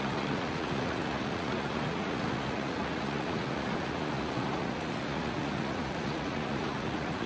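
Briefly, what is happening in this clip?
Steady rain falling, a dense, even hiss that holds at one level without breaks.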